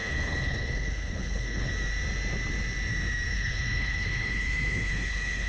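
Electric fishing reel's motor whining at a steady high pitch as it winds in line under load from a hooked fish, over a low rumble.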